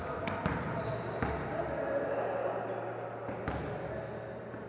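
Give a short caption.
A volleyball being struck and bouncing on a gym's wooden floor: several sharp smacks that echo in the hall.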